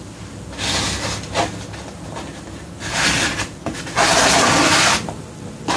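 A dog bowl slid and dragged across a wet-paint canvas and the plastic-covered table, giving a few short rubbing, scraping sounds; the longest and loudest lasts about a second, a little past the middle.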